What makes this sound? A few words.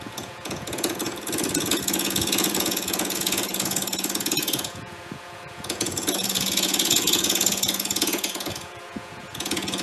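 power tool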